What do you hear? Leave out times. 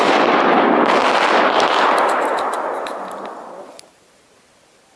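Two 18 mm firework rockets launch one after the other, each with a whistling rush from its perchlorate–sodium salicylate whistle-fuel motor.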